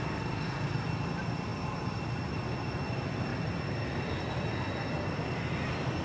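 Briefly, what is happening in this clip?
A steady low rumble, unchanging throughout, with faint thin high-pitched tones held above it.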